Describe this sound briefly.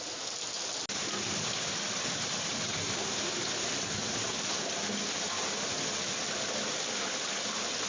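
Heavy rain falling steadily on corrugated tin roofing, with water streaming off the roof edge.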